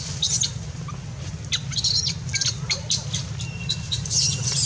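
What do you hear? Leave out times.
Rapid, high-pitched chirps and squeaks in clusters, with a few short thin whistles, over a steady low hum.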